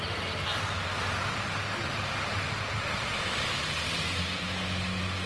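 Vintage pulling tractor's engine running steadily at low speed.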